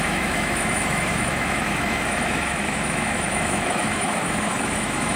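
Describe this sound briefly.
A rescue helicopter's turbine engines and main rotor running steadily on the ground before takeoff.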